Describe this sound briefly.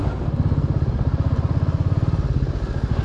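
Motorcycle engine running as the bike rides slowly, its exhaust a fast, even pulse.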